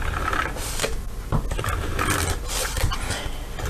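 Stampin' Seal tape runner drawn across the back of a sheet of paper in several short strokes, a rasping rattle of the dispenser with a few sharp clicks between strokes.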